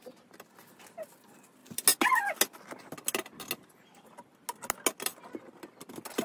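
Light clicks and taps of small craft items being handled on a glass tabletop. Over them come an animal's short whining cries that fall in pitch, the loudest about two seconds in.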